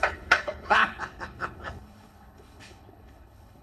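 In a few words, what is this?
power drill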